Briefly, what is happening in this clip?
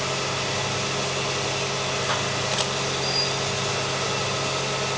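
A mobile crane's diesel engine running steadily under load while hoisting a heavy load.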